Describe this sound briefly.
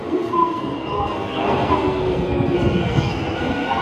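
Nankai electric commuter train pulling into a station platform: wheels rumbling on the rails while the traction motors whine down in pitch as it brakes.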